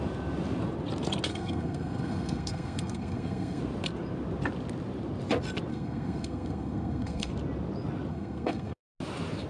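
Wood fire burning down in a steel fire stand, its embers crackling with scattered sharp clicks over a steady hiss, and a few louder knocks and clinks as metal tongs set a log on the embers. The sound drops out for a moment near the end.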